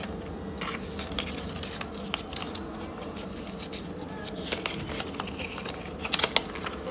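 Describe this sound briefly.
Paper handling: coloured paper pieces being pressed, folded and stuck together with a glue stick, giving soft rustles and scattered light clicks and taps.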